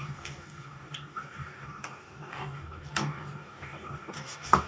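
A wheat-flour puri sizzling as it deep-fries in hot oil in an iron kadhai, with a wire-mesh skimmer clicking and scraping against the pan. One sharper metal clink comes near the end, and a steady low hum runs underneath.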